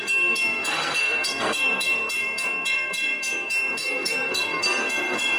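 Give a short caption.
Passenger coaches and a Budd RDC rolling slowly past, the wheels squealing steadily with a fast regular clicking over the rail.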